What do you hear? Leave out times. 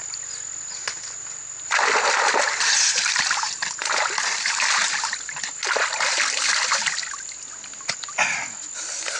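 Shallow stream water splashing and sloshing as a person wades in and scoops it up with his hands to wash his face.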